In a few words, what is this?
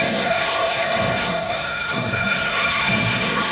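steam locomotive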